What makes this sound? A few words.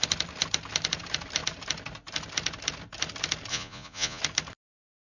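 typewriter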